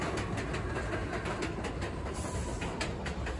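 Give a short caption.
New York City subway 6 train of R62A cars running into an elevated station close by: a steady rumble of steel wheels on the rails with rapid clicks as the wheels cross rail joints.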